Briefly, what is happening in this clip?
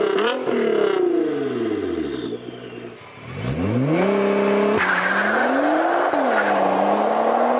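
2014 Nissan GT-R's 3.8-litre twin-turbo V6 exhaust, heard in turn on the stock system and on a catless straight-pipe Armytrix system. The car is revved hard from standstill again and again, each rev a sharp rise and fall in pitch.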